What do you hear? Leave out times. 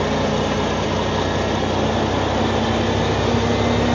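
Liebherr LTM 1120-4.1 mobile crane's engine and hydraulics running steadily while the counterweight is lifted up to the superstructure.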